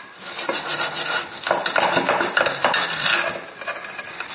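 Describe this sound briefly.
A stiff brush scrubbing grime off small metal fan-heater motor parts and the motor's coil in a glass dish of water.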